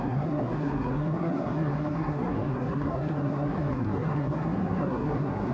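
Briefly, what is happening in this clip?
Steady in-cabin drone of a Boeing 737-800 in cruise, from its CFM56 jet engines and the air rushing past the fuselage, with a low hum.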